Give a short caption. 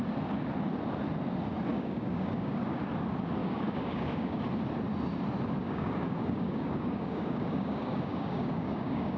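J-2X liquid-hydrogen/liquid-oxygen rocket engine firing in a static test: a steady, deep rushing rumble with hiss above it, holding an even level throughout.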